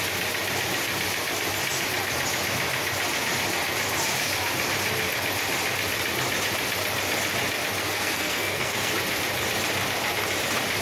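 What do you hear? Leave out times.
Automatic packaging line running: labeling and horizontal cartoning machines with their conveyors, a steady mechanical whir over a low hum, with a fast, even ticking.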